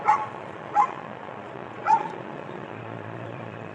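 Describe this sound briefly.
A dog barking at a decoy during protection training.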